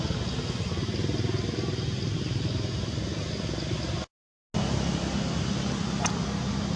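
Steady drone of motor-vehicle engine noise. It drops out abruptly for half a second about halfway through, and a few short sharp clicks come near the end.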